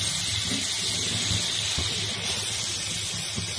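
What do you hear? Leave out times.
Butter sizzling on a hot tawa (flat griddle), a steady hiss, as pav buns are toasted in it.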